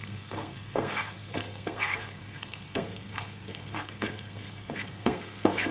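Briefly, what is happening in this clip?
Green chillies and garlic sizzling in oil in a nonstick frying pan, with a wooden spatula scraping and knocking against the pan in repeated, irregular stirring strokes.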